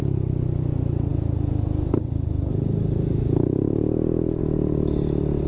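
Yamaha NMAX 155 scooter's single-cylinder four-stroke engine running under way, its pitch rising and easing a few times with the throttle. There is a single sharp knock about two seconds in.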